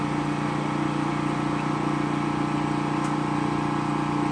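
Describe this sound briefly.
Electric water pump motor running with a steady hum, pumping water up into rooftop drums that are nearly full.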